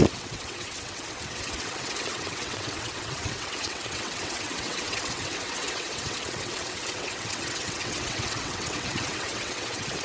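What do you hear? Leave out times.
Heavy rain pouring down, an even hiss.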